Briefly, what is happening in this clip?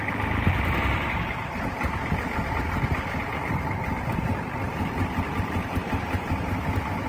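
Six-wheeled off-road truck engine running under load as the truck, on chained tyres, climbs a snowy dirt pile.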